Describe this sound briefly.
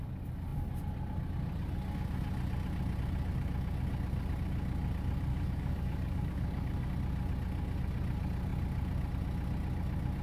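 Compact loader tractor's engine running steadily at idle.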